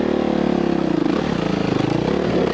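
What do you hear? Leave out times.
Off-road motorcycle engine running while being ridden over a rough trail, its revs rising and falling with the throttle.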